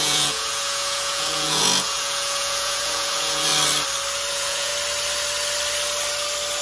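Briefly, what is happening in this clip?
Angle grinder with a cutoff disc cutting through the sheet-metal wheel arch of a van, its motor whining steadily over the hiss of the cut.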